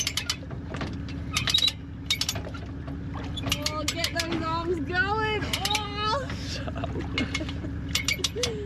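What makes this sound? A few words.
trailer winch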